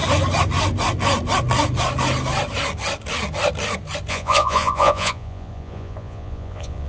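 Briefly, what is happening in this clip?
An angle grinder with a foam sanding pad runs steadily against a wooden axe handle, a continuous even hiss.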